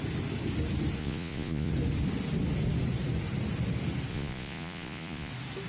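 Heavy rain falling steadily, with a long deep rumble of thunder that builds over the first two seconds or so and dies away about two thirds of the way in.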